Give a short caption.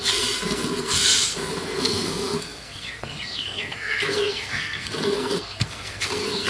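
Nili-Ravi buffalo being hand-milked into a steel bucket: jets of milk hit the bucket in a rhythmic rasping hiss, squeeze after squeeze.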